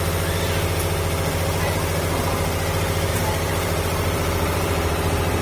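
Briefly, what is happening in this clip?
Six-spindle CNC needle winding machine running.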